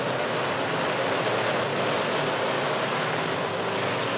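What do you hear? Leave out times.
A pack of dirt late model race cars with GM crate V8 engines running hard around the track, a steady, loud engine drone that holds throughout.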